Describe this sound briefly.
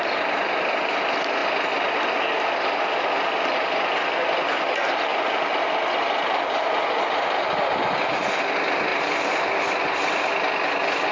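Scania fire engine's diesel engine idling steadily.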